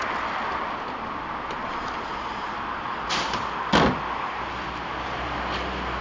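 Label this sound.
bin lid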